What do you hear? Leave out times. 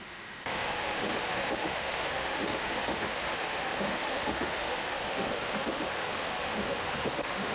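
Heavy tropical rain pouring down: a dense, steady hiss with many small spatters.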